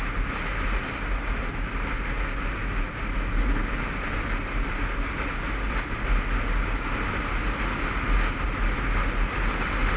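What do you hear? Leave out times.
Ride noise from a Honda CBF500 parallel-twin motorcycle, heard from a helmet-mounted camera.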